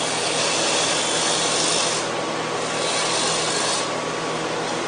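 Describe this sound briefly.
Wood lathe running while a turning tool cuts a tenon on a small spinning wood blank, the shavings hissing off the edge.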